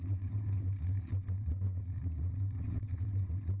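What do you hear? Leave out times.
Steady, loud low rumble of wind buffeting and road vibration picked up by a seat-mounted GoPro Hero 2 on a moving bicycle, with no breaks.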